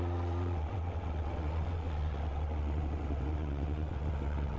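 Suzuki Bandit inline-four motorcycle engine pulling with rising pitch, which breaks off under a second in as the rider shifts gear, then running steadily under road and wind noise.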